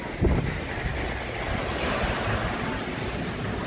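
Small waves washing onto a sandy beach, a steady rush, with wind on the microphone. A short thump about half a second in.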